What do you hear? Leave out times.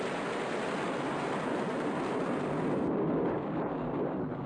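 Mass of stored fireworks going off at once: dense, rapid-fire cracks and bangs like a barrage, running into a steadier crackling din.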